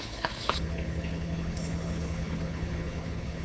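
Horse hooves clopping on asphalt at a walk, about four a second. About half a second in they give way to a vehicle engine's steady low drone.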